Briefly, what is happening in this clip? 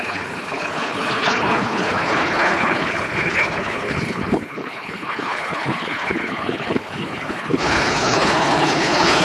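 A rear-engined twin jet on landing approach, its engine whine slowly falling in pitch.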